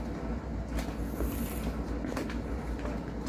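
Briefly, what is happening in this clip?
Continental Mountain King 29-inch wire-bead mountain bike tyre being worked onto its rim by hand: rubber scuffing and creaking against the rim, with a few short clicks and snaps as the bead is pushed in. A low steady rumble runs underneath.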